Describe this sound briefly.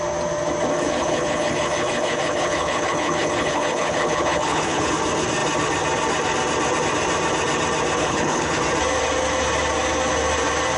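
Metal lathe turning a steel bar, the lathe running steadily under the cut with a few steady tones over the cutting noise. The sound jumps abruptly to a new pitch and level several times.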